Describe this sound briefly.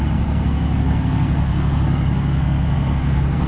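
Semi truck's diesel engine running steadily under way, heard from inside the cab.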